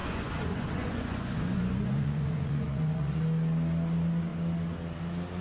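Street traffic with a road vehicle's engine close by: about one and a half seconds in its pitch rises, then it holds steady as it runs past.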